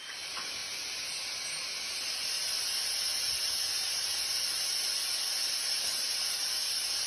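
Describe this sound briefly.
Multi-head bottle filling machine running orange juice into a row of glass bottles through its nozzles.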